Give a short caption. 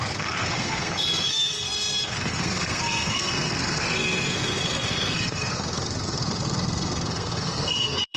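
Road traffic heard from a moving two-wheeler: a steady wash of engine and road noise.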